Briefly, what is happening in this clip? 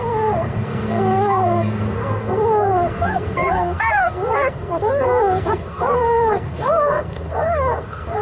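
Young flat-coated retriever puppies crying.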